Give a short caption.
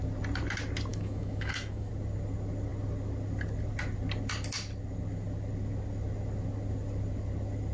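Small clicks and taps of metal diecast model cars being handled, over a steady low hum.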